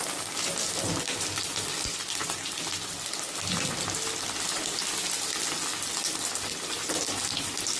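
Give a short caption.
Fish pieces coated in semolina (rava), cornflour and maida shallow-frying in hot oil in a kadai.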